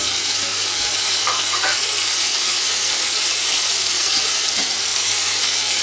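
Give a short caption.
Onion-tomato masala with ground spices frying in oil in a steel pot: a steady sizzle over a low hum.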